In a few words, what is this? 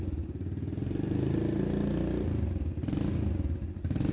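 motorcycle engine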